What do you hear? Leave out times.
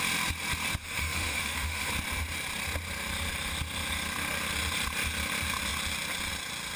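Racing go-kart engine heard from an onboard camera, running hard at high revs lap after lap.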